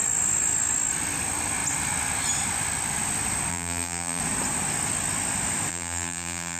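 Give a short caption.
Steady outdoor ambience.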